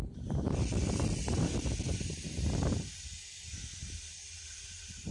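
Freight train of tank cars rolling slowly past at close range: a heavy, uneven low rumble that falls away about three seconds in and comes back near the end, over a steady hiss.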